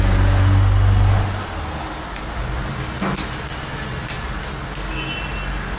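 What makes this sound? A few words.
hair massage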